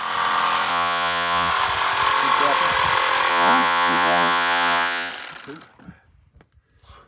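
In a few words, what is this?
power tool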